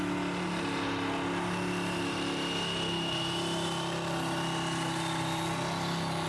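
Super stock diesel pulling truck's engine held at high revs under heavy load as it drags the pulling sled, a steady drone with a faint high whine slowly rising in pitch.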